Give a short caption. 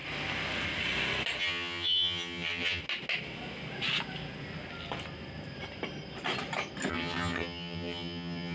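Loud hissing blasts of pressurized air.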